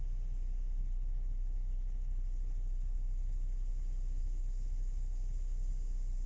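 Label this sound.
rumble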